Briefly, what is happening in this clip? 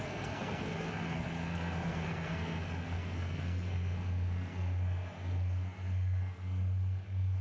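Airbus A380 jet engines running during pushback.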